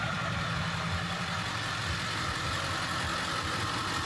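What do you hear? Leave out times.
School bus engine idling steadily, heard from inside the bus.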